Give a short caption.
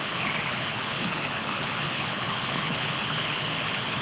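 Light rain or dripping water after rain.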